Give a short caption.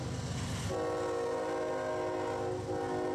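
Freight cars rolling past with a steady rumble of wheels on rail, while a multi-chime locomotive air horn sounds repeatedly. It gives two long blasts, a short one and a long one, the grade-crossing signal.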